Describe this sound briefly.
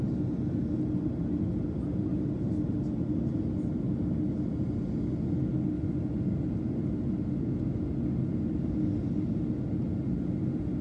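Steady cabin noise of a jet airliner in flight, heard at a window seat beside the wing engine: an even, unbroken roar with a low steady hum.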